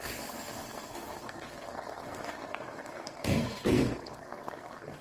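Thick lamb trotters and bean curry simmering and bubbling softly in an uncovered pan. Two short, louder knocks come close together a little past halfway.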